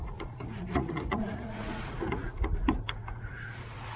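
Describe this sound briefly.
Hand screwdriver backing out a small T20 Torx screw from a motorcycle windscreen mount: a run of light clicks and taps of the bit and screw.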